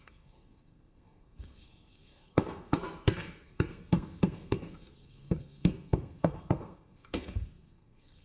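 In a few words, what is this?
pistol slide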